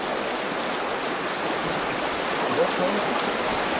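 Steady, even noise of a shallow river running over a stony bed; the river is running high after overnight rain.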